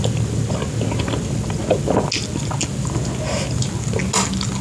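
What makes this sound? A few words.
chewing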